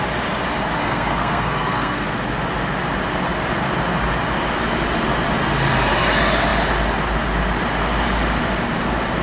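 Traffic noise from a car driving on city streets: steady road rumble that swells and fades again about five and a half to six and a half seconds in, with a short click about one and a half seconds in.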